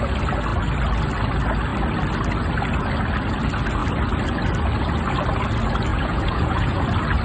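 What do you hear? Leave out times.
Stream water trickling and running steadily, with no change from start to end.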